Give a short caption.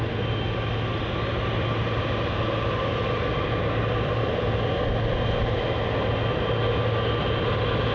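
Jet airliner engines running steadily, a constant noise with a low hum and faint high whine, slowly growing louder.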